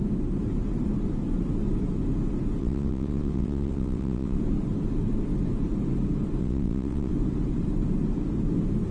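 Jet airliner cabin noise in flight: a steady, even low rumble.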